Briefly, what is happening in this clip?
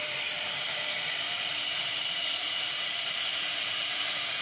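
CNC router spindle carving a wooden door panel: a steady high spindle whine mixed with the hiss of the bit cutting into the wood.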